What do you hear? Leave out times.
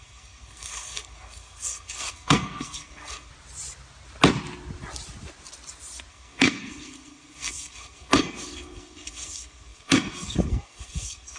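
Fiskars X27 splitting axe chopping into a round of freshly cut red oak.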